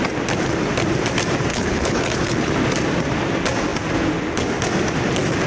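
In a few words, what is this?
fireworks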